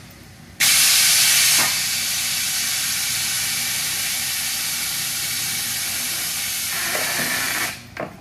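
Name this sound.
pneumatic machine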